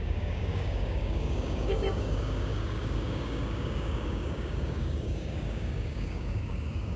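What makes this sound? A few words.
bus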